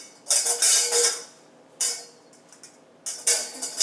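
Empty stainless steel mixing bowl clattering in several bursts as it is swung and knocked about, its metal ringing on a steady tone between and under the clatter.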